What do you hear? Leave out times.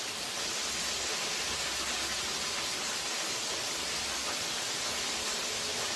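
Chicken wings frying in a skillet of hot oil: a steady, even sizzle.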